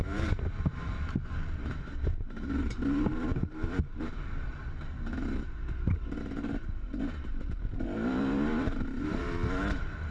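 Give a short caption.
Two-stroke dirt bike riding a trail, heard from a camera mounted on the bike.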